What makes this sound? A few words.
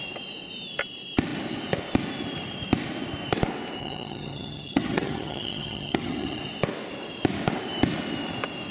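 fireworks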